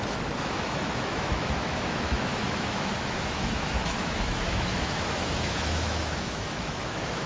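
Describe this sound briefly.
Steady, even rushing outdoor noise with no clear single source.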